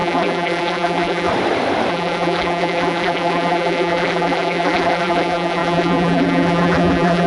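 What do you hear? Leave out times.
Fast-flowing river rushing over rocks and rapids below a low waterfall: a steady rush of water.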